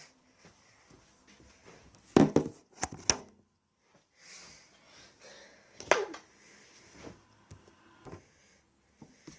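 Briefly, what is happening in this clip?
Clothes rustling and a few sharp knocks and bumps close to the microphone as a T-shirt is swapped for a jacket.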